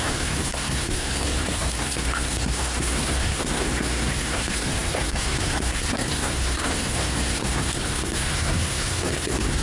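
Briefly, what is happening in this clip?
Steady rain falling, with many individual drops heard as small clicks over an even hiss and a low steady rumble.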